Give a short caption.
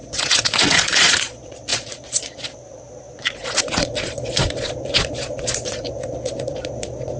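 Plastic piping bags filled with lavender and pink glossy slime being handled and squeezed: crinkling plastic and squishing slime.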